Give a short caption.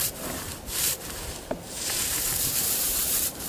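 Small paint roller rolling epoxy onto bare wooden roof planking.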